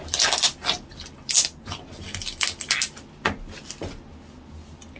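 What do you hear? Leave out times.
Slime being stretched, folded and pressed by hand, making sharp pops.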